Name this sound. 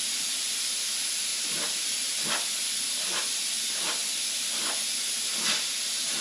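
knife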